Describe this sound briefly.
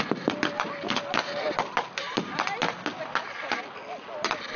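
Blank-fire gunfire from a First World War battle reenactment: scattered rifle shots mixed with rapid strings of shots, going on continuously with short lulls.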